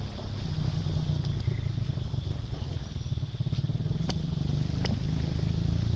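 Steady low rumble throughout, with a faint high steady hiss above it and two sharp clicks about four and five seconds in.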